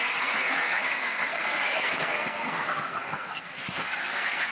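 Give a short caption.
1:10 scale electric 4WD off-road RC buggies racing on a dirt track.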